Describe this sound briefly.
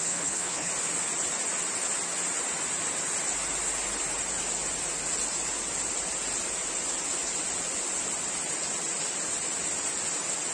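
Heavy rain pouring steadily onto trees and leaves: a constant dense hiss with no thunder.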